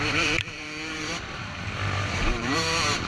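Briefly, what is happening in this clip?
Motocross bike's engine running hard under racing throttle, its pitch rising and falling as the rider accelerates and shifts.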